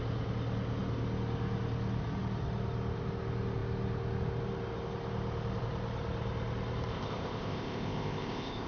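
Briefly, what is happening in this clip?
Cat 906M compact wheel loader's diesel engine idling steadily.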